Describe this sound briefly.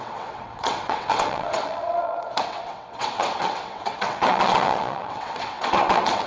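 Airsoft gunfire at an indoor field: sharp snaps of shots and BBs cracking against plywood barricades, single and in quick strings of three or four.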